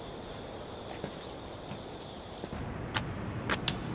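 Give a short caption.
Insects trill in a steady high tone.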